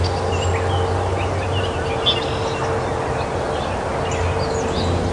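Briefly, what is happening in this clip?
Outdoor field-edge ambience with small birds chirping.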